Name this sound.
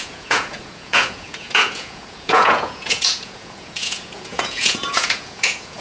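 metal clinks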